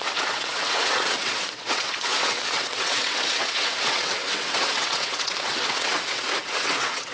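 White wrapping paper crinkling and rustling as it is pulled off an item by hand, with a sharp, loud crackle just over half a second in.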